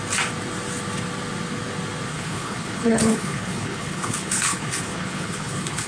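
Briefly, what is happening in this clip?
Kitchen knife chopping an onion on a plastic chopping board: irregular sharp knocks of the blade on the board, a few strokes at a time. A steady fan hum runs underneath.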